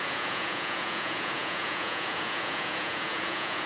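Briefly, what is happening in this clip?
Heavy rain falling on a steel canopy roof and wet concrete pavement, a dense, even rush that runs without a break.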